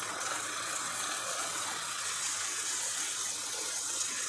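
Onion, capsicum and sauce mixture sizzling steadily in a hot pan.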